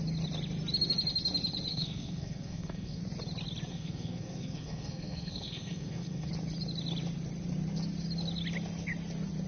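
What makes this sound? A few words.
bird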